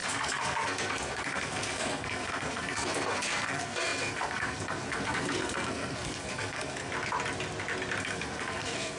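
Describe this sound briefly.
Shrimp tempura deep-frying in hot oil in a frying pan: a steady sizzle with many small crackles and pops.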